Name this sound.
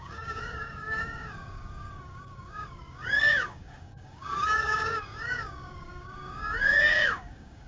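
quadcopter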